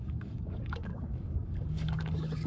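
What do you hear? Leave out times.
Water lapping and slapping against the hull of a small drifting skiff, with scattered small clicks and knocks over a low steady rumble.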